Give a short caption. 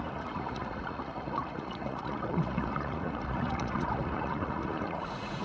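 Underwater water noise picked up by a diving camera: a steady rushing and gurgling, broken by a few short hissing bursts.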